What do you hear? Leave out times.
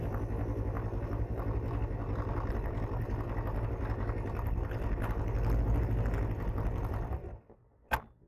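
Motorcycle engine running steadily.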